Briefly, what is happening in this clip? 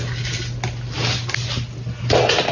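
Small plastic containers clacking and tapping against a glass baking dish as sequins and glitter are shaken out onto slime: irregular sharp clicks and knocks, over a low steady hum.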